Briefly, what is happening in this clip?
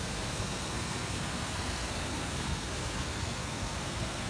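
A wide river waterfall pouring over rock ledges: a steady, loud rush of falling water.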